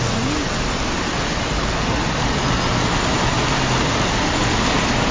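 Steady city street traffic noise: cars moving on wet pavement, with no single vehicle standing out.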